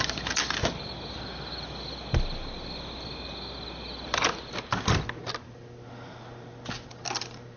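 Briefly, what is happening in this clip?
A few sharp knocks on a wooden door.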